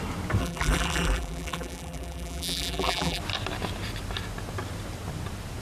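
Handling of a mini-system amplifier unit's plastic and metal casing: a sharp knock about half a second in, then a few clicks and knocks around two and a half seconds in.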